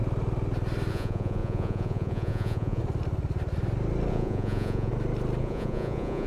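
Bajaj Dominar 400's single-cylinder engine running steadily as the motorcycle rides along under way.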